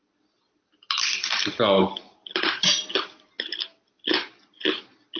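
A metal fork clinking and scraping on a plate, a brief murmur, then chewing in short regular bursts about twice a second.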